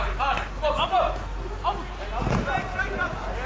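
Scattered shouts of players' voices across a football pitch, words not clear, with one sharp thud about two and a half seconds in from a football being kicked.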